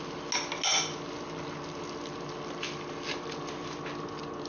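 Two sharp knocks against a nonstick wok about half a second apart near the start. Then a spatula stirs blended raw vegetables in the wok over a faint frying sizzle, with a steady low hum beneath.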